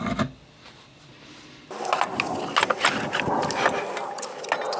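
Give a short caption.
Small knocks, scrapes and pencil scratching as a wooden piece is handled and marked on a wooden slab. After a short break, sharper clicks and rattles of a log being set and clamped on a mitre saw, over a steady hiss.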